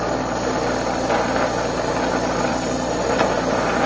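Glassworking bench torch flame hissing steadily, with a faint tick or two.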